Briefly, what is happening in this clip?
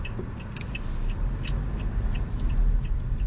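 Car cabin noise: a steady low rumble of engine and tyres.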